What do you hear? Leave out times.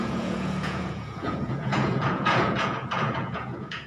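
A motor vehicle engine running steadily.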